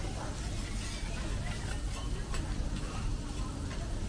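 Food sizzling steadily on a hot steel teppanyaki griddle, with metal spatulas scraping and clicking against the plate a few times as the vegetables are turned.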